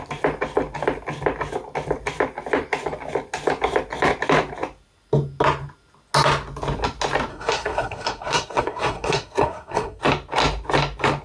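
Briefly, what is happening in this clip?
Hand screwdriver unscrewing long screws from the plastic base of a portable power station: rapid small clicks and creaks as the screws turn in their threads.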